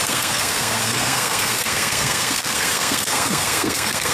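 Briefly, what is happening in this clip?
Shallow floodwater trickling and flowing along a muddy channel.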